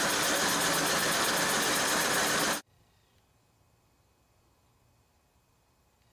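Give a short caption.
A Craftsman two-stage snowblower's four-stroke engine running steadily at speed, warming up so the oil is thin enough to drain.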